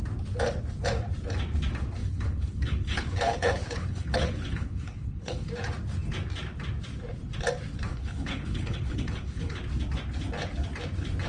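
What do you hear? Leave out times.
Irregular light clicks and knocks of hand work on a car's front suspension behind the wheel, over a steady low hum.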